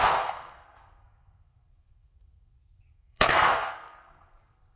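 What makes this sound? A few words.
pistol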